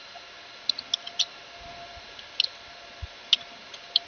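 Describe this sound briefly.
Computer keyboard being typed on: faint, irregular key clicks in short runs with brief pauses between them.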